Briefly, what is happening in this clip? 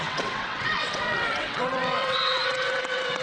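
Volleyballs being struck and bouncing on a hardwood court in a large, echoing hall, with sharp hits scattered throughout over a steady babble of players' and spectators' voices and calls.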